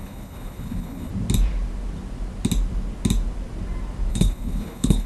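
Five faint computer mouse clicks, spread unevenly over a few seconds.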